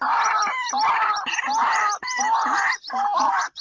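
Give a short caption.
White-breasted waterhen chicks calling for their parent.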